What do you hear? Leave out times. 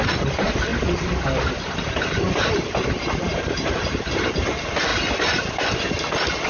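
Passenger train car rolling along the track.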